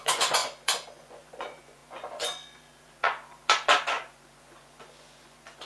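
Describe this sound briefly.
Clockwork spring motor of a Bing Kiddyphone tin toy gramophone being wound by key.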